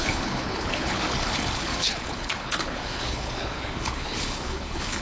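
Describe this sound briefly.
Metal child's scooter, caught on a fishing magnet, knocking and clattering against the concrete edge as it is hauled from the water and handled.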